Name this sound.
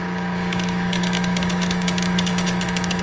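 hydraulic machine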